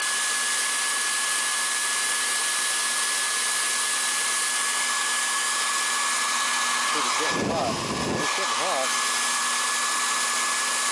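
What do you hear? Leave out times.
Hand-held travel hair dryer blowing steadily: a constant rush of air with a steady high whine from its motor.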